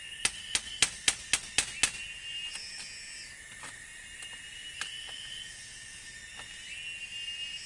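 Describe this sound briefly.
Irregular sharp knocks and clicks, often in quick runs, from hands working at a bamboo wall. Forest insects drone steadily behind them.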